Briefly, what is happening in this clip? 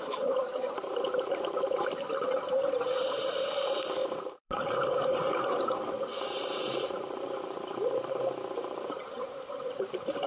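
Muffled underwater sound through a sealed camera housing: a scuba diver's regulator breathing and bubbling.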